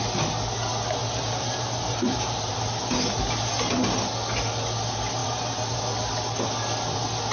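Metal spoon scraping sofrito out of a plastic tub into a pan, with a handful of short sharp clinks and taps, the loudest about three seconds in, over a steady hiss and low hum.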